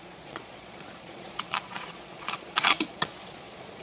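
A few faint, scattered clicks and taps of a small plastic bottle and plastic tray being handled, with a short cluster of clicks about three seconds in.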